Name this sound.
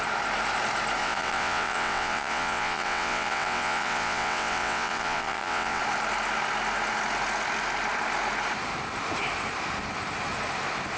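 railmotor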